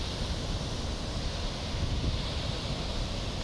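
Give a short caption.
Tapi River water rushing over a weir and churning into white water below it: a steady, loud rush, with wind buffeting the microphone.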